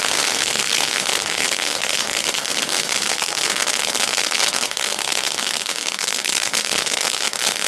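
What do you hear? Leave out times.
24-shot fountain-style consumer fireworks cake firing.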